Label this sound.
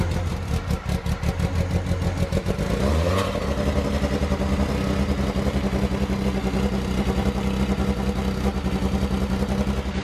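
rally car engine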